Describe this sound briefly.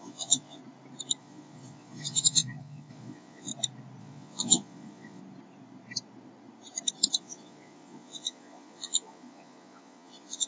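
Computer mouse buttons clicking.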